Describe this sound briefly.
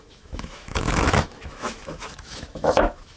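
A deck of oracle cards being shuffled by hand: a series of short papery rustles and card slaps.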